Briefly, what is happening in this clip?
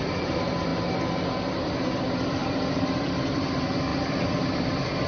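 John Deere self-propelled forage harvester working under load, chopping standing maize and blowing the chopped silage out of its spout into a trailer. It makes a loud, steady drone with a low hum.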